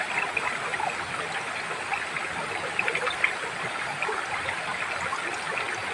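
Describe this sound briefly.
Shallow rocky stream and a small waterfall: water rushing steadily over stones, full of small splashes and gurgles.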